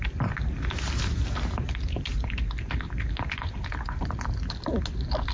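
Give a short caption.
A small dog crunching and chewing dry kibble.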